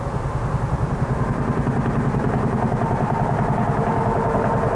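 A motor vehicle's engine throbbing rapidly and growing steadily louder as it approaches.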